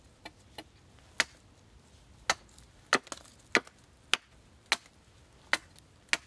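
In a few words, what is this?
hatchet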